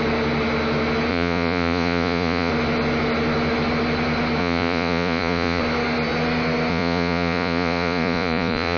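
Camera drone's electric motors and propellers running as it climbs, heard through its own onboard microphone: a loud, steady hum with a thin high whine above it.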